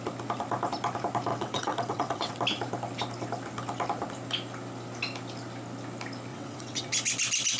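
Java sparrows chirping: rapid runs of short chirps through the first few seconds, then scattered chirps, and a loud, fast burst of high chirps about seven seconds in.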